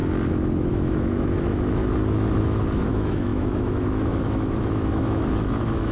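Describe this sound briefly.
ATV engine running at a steady cruising throttle as the quad rides along a dirt trail, its pitch wavering slightly with the throttle.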